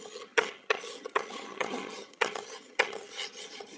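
Chalk writing on a chalkboard: scratchy strokes broken by several sharp taps as the chalk strikes the board.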